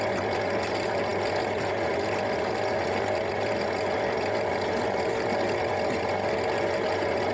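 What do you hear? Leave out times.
Drill press motor running steadily with a cylindrical rotary burr spinning in the chuck, grinding a small metal ring held against it by hand.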